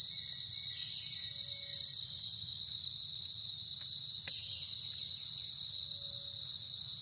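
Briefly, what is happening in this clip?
Night chorus of rainforest crickets and other insects: a steady high-pitched trill, with a few faint short calls and a low rumble underneath.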